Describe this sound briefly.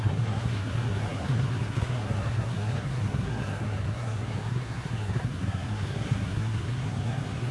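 Car being driven, with a steady low rumble of engine and tyre noise and no sudden events.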